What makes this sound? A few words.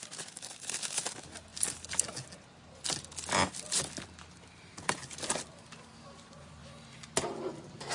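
handling noise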